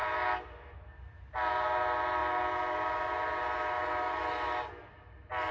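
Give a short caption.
Amtrak Siemens Charger locomotive's air horn sounding a multi-note chord in the grade-crossing pattern: three long blasts, one short and a final long one.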